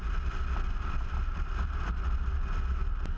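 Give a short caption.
Nissan 370Z's 3.7-litre V6 running through its stock exhaust while the car drives, with steady road and tyre noise and heavy wind rumble on the low-mounted camera's microphone.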